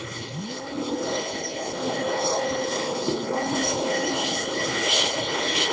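Heavy diesel machinery, the gravel ship's grab crane and a Kawasaki 90ZV wheel loader, running and working. One engine revs up in a rising pitch about half a second in, and there is a short louder burst about four and a half seconds in.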